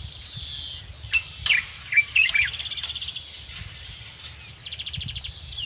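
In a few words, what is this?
birds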